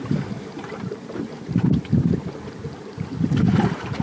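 Irregular dull bumps and knocks as a paddlefish is picked up off the boat floor and lifted, loudest about two seconds in and again near the end.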